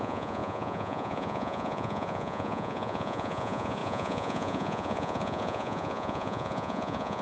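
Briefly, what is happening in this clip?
Engines of several fishing boats running steadily as outrigger boats and larger fishing vessels motor past, blended with the wash of the sea.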